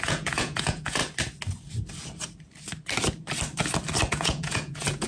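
A deck of tarot cards shuffled by hand: quick runs of cards slapping and flicking against each other. There is a brief pause about one and a half seconds in, then the shuffling starts again.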